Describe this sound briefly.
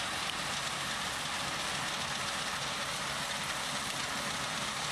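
Claas Consul combine harvester running while it harvests: a steady engine hum under the whir and rush of its cutting and threshing machinery.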